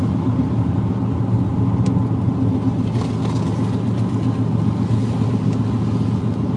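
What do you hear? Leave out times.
Steady low drone of a car's engine and tyres on a wet road, heard from inside the moving car's cabin.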